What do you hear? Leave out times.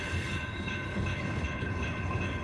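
Coal hopper cars of a freight train rolling past with a steady rumble, and a steady high-pitched whine that holds at one pitch over it.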